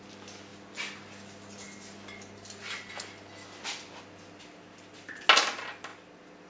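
A hand setting something down on a wooden shop counter with a loud, sharp clink-and-clatter about five seconds in, after a few faint taps and clicks, over a steady low hum.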